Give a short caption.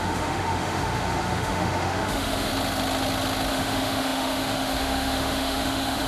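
Tractor-driven wheat thresher running under load as wheat is fed in: the tractor engine and the belt-driven threshing drum make a continuous mechanical drone.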